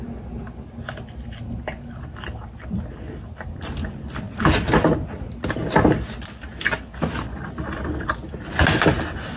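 A person biting and chewing food: scattered small clicks, with a few louder bites in the second half.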